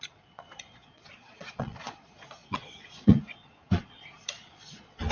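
Scattered knocks, thumps and rustles of someone moving about close to the microphone, about half a dozen sharp knocks spread through, the loudest a little past the middle and near the end.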